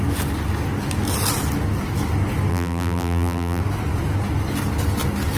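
Steady low rumble with a few light clicks and a short rustle about a second in.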